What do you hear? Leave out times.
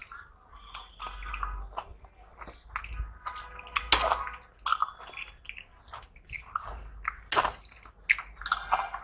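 Close-miked eating: chewing and lip-smacking on mouthfuls of rice and curry, with wet squelching as rice is mixed by hand on steel plates. Many short sharp clicks run throughout.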